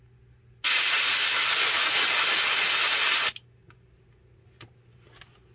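Master airbrush spraying in one steady hiss of about two and a half seconds that starts sharply about half a second in and cuts off suddenly. A faint low hum runs underneath.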